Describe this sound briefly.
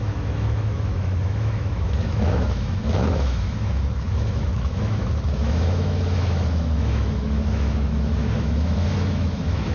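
Ford Mustang drag cars idling with a deep, steady rumble at the starting line.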